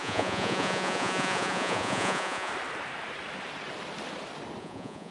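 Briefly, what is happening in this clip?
Sea waves washing onto a shore.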